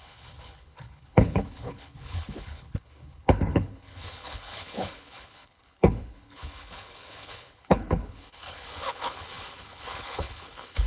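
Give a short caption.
Thin plastic grocery bags rustling and crinkling, with repeated knocks as boxes, jars and packages are set down on a granite countertop.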